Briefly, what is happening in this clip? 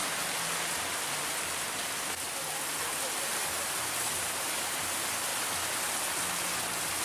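Heavy rain falling steadily.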